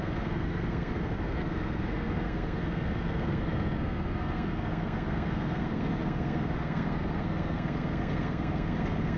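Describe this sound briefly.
1937 Matchless Model X side-valve V-twin motorcycle engine running steadily at an even pitch.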